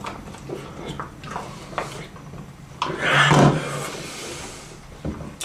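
Plastic spoons clicking and scraping against plastic sundae cups in quick, small taps, with a loud rush of breathy noise about three seconds in.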